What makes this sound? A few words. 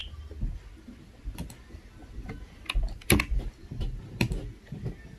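computer clicks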